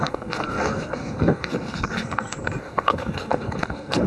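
Footsteps on a dirt and gravel forest trail, heard as a run of irregular crunching steps, with a sharper knock about three seconds in.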